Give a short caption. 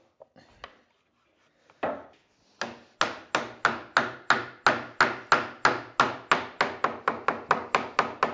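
A mallet driving a wooden Sapele pin through a wooden leg vise: a few light taps.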